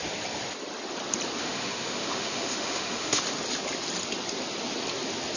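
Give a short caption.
Shallow stream running over rocks.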